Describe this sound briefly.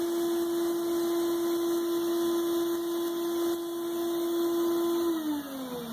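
Shop vac running with a steady whine, sucking drilling chips out of a freshly drilled bolt hole in an aluminum cylinder head through a narrow reducer nozzle.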